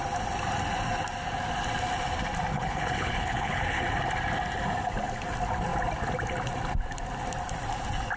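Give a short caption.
Underwater ambience picked up through a camera's waterproof housing: a steady drone of boat motors carried through the water, with watery hiss and gurgle.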